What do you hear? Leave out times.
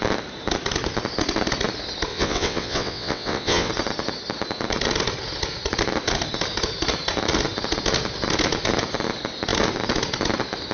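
Fireworks fired at close range from ground launch racks in a continuous barrage: rapid, overlapping bangs and crackling with no let-up.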